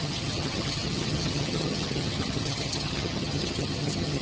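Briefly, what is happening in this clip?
Heavy rain pouring down steadily on the ground and foliage, a dense hiss of a downpour, with a low rumble rising and falling beneath it.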